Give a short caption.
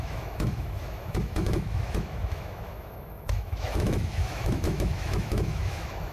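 Fireworks display of a Kerala temple-festival vedikettu.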